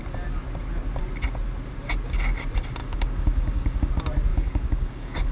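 Loose gain knob on top of an NZXT Capsule condenser microphone being turned by hand and picked up through the mic itself at high gain: scattered small clicks and rattles as the knob wobbles, over a low rumble.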